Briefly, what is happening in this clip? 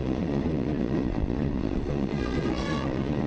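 A passenger train running along the track, heard from inside the coach: a steady, dense rumble of wheels and running gear.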